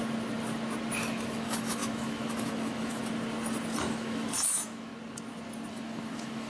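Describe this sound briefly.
Thin laser-cut steel sculpture parts clinking and scraping as the spider's legs are wiggled into the tight slots of the body piece for a test fit. Scattered light clicks sit over a steady hum.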